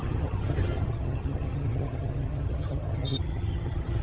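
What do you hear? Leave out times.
Low, steady outdoor rumble with a few faint, brief clicks over it.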